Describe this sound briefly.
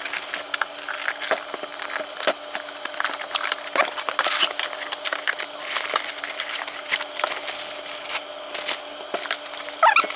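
Plastic packaging of a boxed AIO liquid CPU cooler crinkling and rustling as it is unwrapped and unpacked by hand, with many small clicks and taps of cardboard and parts.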